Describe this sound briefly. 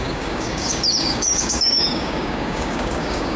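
Class 50 diesel locomotive with an English Electric 16-cylinder engine approaching, growing steadily louder with a steady low engine tone, with birds chirping over it.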